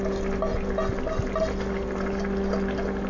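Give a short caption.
A silicone spatula scrapes thick cream sauce out of a saucepan and stirs it into a skillet of tortellini, with many small irregular scrapes and taps against the pans.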